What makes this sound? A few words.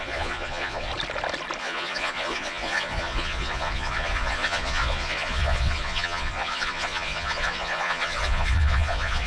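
wind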